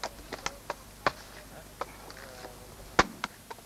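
Irregular sharp knocks and chops as coconuts are split and husked by hand, about a dozen strikes, the loudest about three seconds in. Faint voices underneath.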